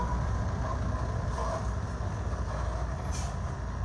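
Low, steady rumble of truck and car engines in slow-moving traffic, heard from inside a car, with a brief hiss a little after three seconds in.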